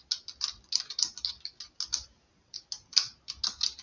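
Typing on a computer keyboard: a quick run of key clicks, with a short pause a little past halfway before the typing resumes.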